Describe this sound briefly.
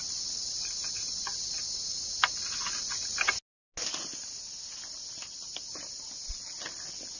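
Steady, high-pitched chorus of forest insects, with faint scattered ticks and small knocks from sticks and cord being handled.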